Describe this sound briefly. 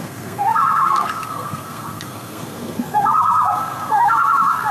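Common loons giving a series of tremolo calls, the quavering 'laughing' call loons use when alarmed or agitated.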